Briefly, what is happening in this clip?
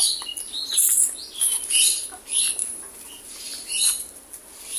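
Small birds chirping again and again in short high calls over a steady high hiss.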